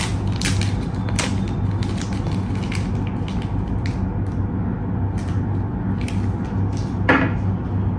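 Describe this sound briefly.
Handling noise from unpacking: packaging and a zip case rustling and crinkling.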